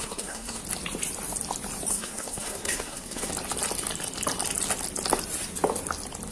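Thick butter chicken gravy with fresh cream simmering in a pan, small bubbles popping irregularly, while a wooden spatula stirs through it.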